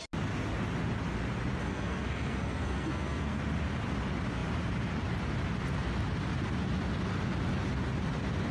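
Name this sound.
surf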